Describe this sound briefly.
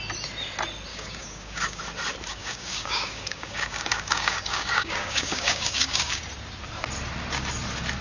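A blade cutting into a raw jackfruit: a run of irregular short cuts and knocks over a steady low hum.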